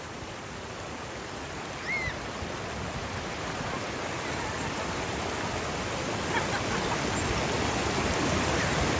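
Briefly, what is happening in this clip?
Mountain stream water rushing over rocks.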